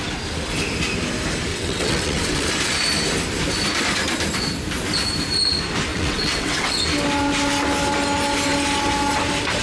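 Freight train of covered goods wagons rolling past, with wheels clattering over the rail joints and brief high-pitched wheel squeals around three to six seconds in. About seven seconds in an electric locomotive's horn sounds steadily for about two and a half seconds.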